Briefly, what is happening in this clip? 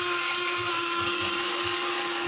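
Huina 1594 radio-controlled excavator's electric motors whining as it digs and lifts soil, each boom, arm and bucket movement starting and stopping with the pitch sliding up or down.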